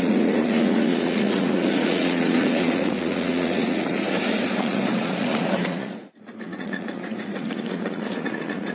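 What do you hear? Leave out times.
Boat engine running.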